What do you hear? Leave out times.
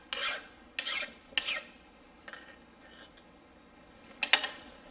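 Hand file stroked across the milled edges of a metal block, deburring it.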